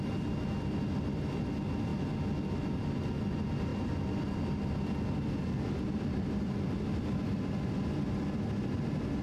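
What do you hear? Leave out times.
Steady cabin noise inside a Boeing 777-300 on final approach: the rush of airflow and the jet engines running, with a few faint, steady whining tones above the low rumble.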